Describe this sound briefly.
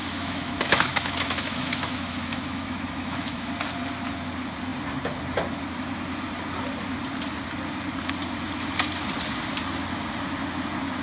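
John Deere tracked excavator's diesel engine running steadily under load as it clears trees.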